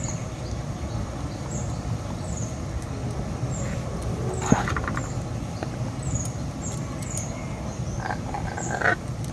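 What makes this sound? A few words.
animal chirp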